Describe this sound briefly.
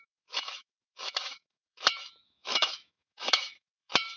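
Kitchen knife slicing onions against a stainless steel plate.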